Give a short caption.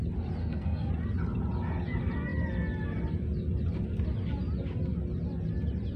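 Chickens clucking and a rooster crowing, with many short chirping calls, over a steady low hum.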